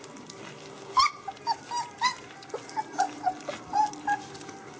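Three-week-old puppy whimpering: a run of about ten short, high squeaks starting about a second in, the first the loudest.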